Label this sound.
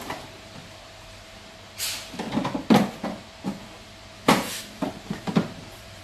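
skin cracking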